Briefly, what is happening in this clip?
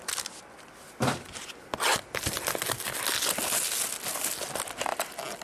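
Plastic and foil wrapping on a hobby box of trading-card packs being torn open and crumpled by hand: a long string of irregular crinkles and rustles.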